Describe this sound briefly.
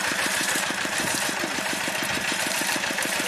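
Engine of the pump that drains the pond, running steadily with a fast, even knocking beat.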